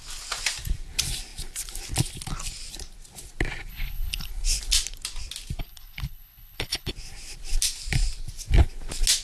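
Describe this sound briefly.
Irregular clicks, taps and rustling from objects being handled close to the microphone.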